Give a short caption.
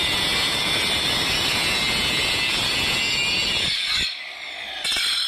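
Handheld electric marble cutter grinding through a red marble strip: a loud, steady, harsh whine.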